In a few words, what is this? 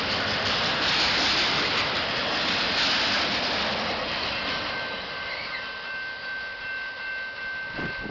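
freight train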